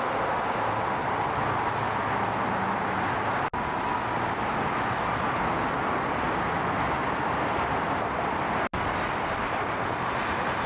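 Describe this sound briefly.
Steady freeway traffic noise: tyres and engines of many cars passing at speed, an even rush with no single engine standing out. It breaks sharply a few times, where separate recordings are joined.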